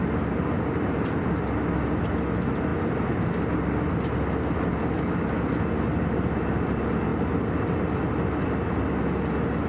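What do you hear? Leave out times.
Steady cabin noise of a jet airliner in cruise: the even rush of engines and airflow with a low hum under it.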